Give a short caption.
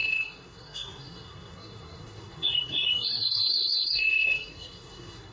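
Ortolan bunting singing.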